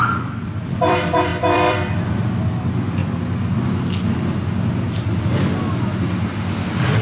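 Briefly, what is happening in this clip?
Race vehicles rolling slowly past a roadside crowd.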